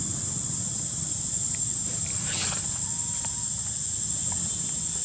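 Steady high-pitched drone of insects such as cicadas or crickets, over a low rumble. A short, higher chirp or squeak stands out about two and a half seconds in, with a few faint ticks.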